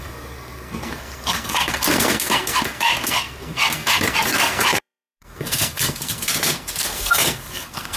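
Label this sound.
dog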